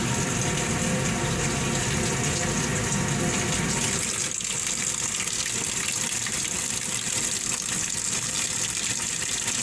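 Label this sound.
washing machine filling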